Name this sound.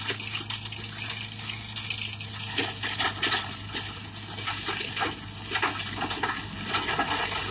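flail mulcher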